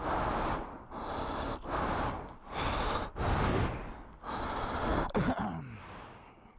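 Heavy, fast breathing close to the microphone, puffs following each other about once a second, with a sharp click about five and a half seconds in.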